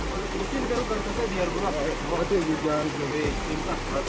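Several men's voices calling to each other as they heave a large rock, over the steady rush of a shallow stream.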